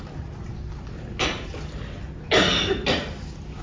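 A person coughing: one short cough, then a louder pair of coughs about a second later, over a low steady room hum.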